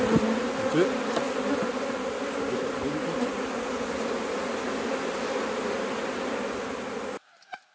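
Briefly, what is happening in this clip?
Dense, steady buzzing of a honeybee swarm as the bees are tipped from a bucket into a hive box.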